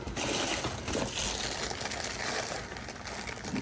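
Light rustling of plastic packaging and scattered small clicks as school supplies are handled on a table.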